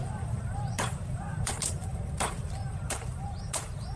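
Bush knife (bolo) chopping a cassava stem into cuttings for planting: about eight sharp hacks at uneven intervals.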